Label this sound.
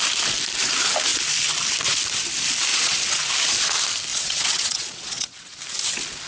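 footsteps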